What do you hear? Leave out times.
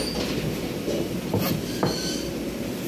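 Chef's knife chopping a carrot on a plastic cutting board: a few lighter knocks.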